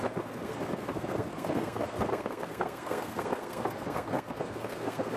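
Small fishing boat running under way: a steady low engine hum beneath wind buffeting the microphone and water rushing past the hull.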